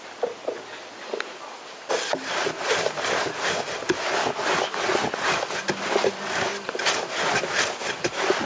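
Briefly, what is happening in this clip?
Long, thin wooden rolling pin rolling dough out on a floured wooden board.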